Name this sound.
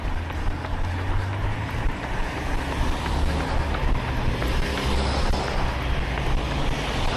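footsteps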